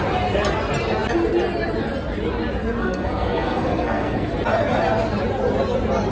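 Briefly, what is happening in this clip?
Chatter of many overlapping conversations in a busy restaurant dining hall, a steady babble with no single voice standing out.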